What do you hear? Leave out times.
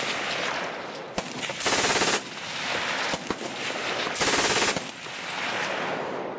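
An MG15 machine gun in 8mm Mauser firing about nine short full-auto bursts at a very high rate of fire, around 1100–1200 rounds a minute.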